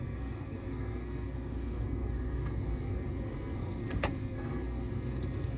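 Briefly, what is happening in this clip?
Caterpillar 312 excavator's diesel engine and hydraulics working under load, heard from inside the cab as the bucket digs and moves dirt.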